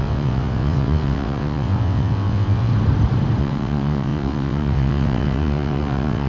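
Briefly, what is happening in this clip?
Steady low hum of vehicle engines running and road traffic, the engine tones shifting in pitch now and then.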